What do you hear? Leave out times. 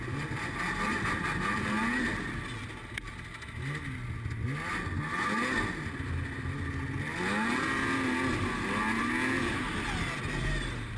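Snowmobile engine revving up and falling back again and again as the sled is ridden, its pitch rising and dropping with the throttle.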